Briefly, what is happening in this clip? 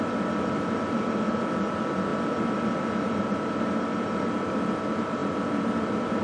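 Steady low background hiss and hum with a faint steady high whine, and no distinct events.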